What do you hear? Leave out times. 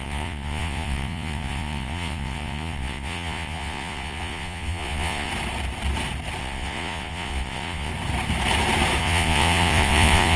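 Motorcycle engine running at cruising speed, with wind rush over the rider's microphone.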